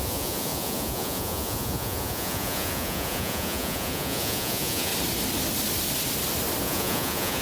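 Ocean surf breaking on a sandy beach, a steady rush of waves, with wind buffeting the microphone.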